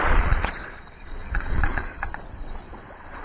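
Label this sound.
waves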